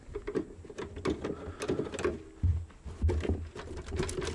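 Irregular clicks and knocks as a screwdriver and loose screws are handled, then the hard plastic case of a radio cassette player knocks as it is lifted and tilted.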